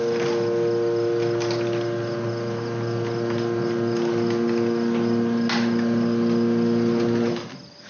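Sears Craftsman 139.53415SR chain-drive garage door opener running steadily as it raises a sectional garage door, with a single sharp click about five and a half seconds in. The motor stops abruptly about seven and a half seconds in as the door reaches the open position.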